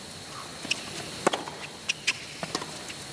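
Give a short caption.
Tennis rally on a hard court.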